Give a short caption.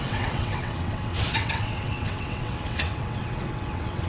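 Long screwdriver clicking and clinking against metal down in the distributor drive-gear bore of an air-cooled VW Type 1 engine case as the drive-gear shims are centered: a handful of scattered sharp clicks over a steady low hum.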